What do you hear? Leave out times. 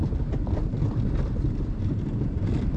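Alpine mountain coaster cart running fast down its tubular steel track with the brake left off: a continuous loud rumble and rattle of the wheels on the rails.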